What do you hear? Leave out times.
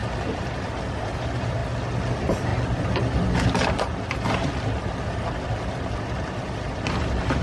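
Tomato sauce simmering in a frying pan over a steady low hum, with a handful of sharp clicks and knocks of a spoon and utensils against the pan.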